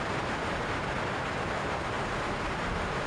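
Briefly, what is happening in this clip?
Strong wind rushing steadily through pine and leafy trees, with gusts buffeting the microphone as a low rumble.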